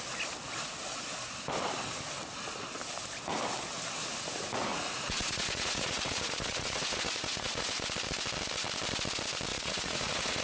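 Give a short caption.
Fox Fireworks 'Voltage' ground fountain firing.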